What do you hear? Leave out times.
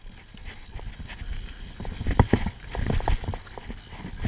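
Giant Trance Advance full-suspension mountain bike ridden fast down a dirt singletrack: tyres rolling over the trail, with irregular knocks and clatter as it hits roots and bumps.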